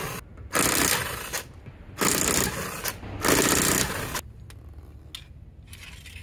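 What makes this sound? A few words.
impact wrench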